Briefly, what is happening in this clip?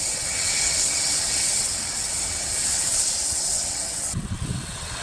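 Boeing 757 freighter's jet engines at taxi idle, close by: a steady loud rush of engine noise with high, steady whining tones.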